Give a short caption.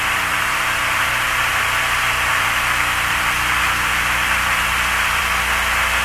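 Steady static hiss with a low electrical hum underneath: an open radio communications channel carrying no voice.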